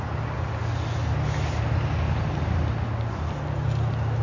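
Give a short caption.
Steady low rumble of distant road traffic.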